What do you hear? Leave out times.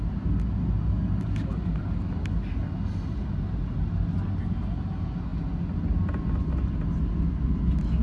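Low, steady rumble of a metro train running on its track, heard from inside the car.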